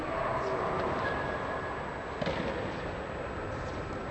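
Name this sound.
tennis racket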